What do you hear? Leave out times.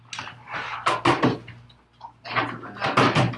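Index cards and a plastic card box being rummaged through: two spells of rustling and clattering.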